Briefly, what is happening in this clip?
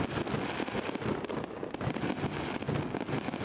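Aerial fireworks going off in a dense, continuous barrage of bangs and crackling.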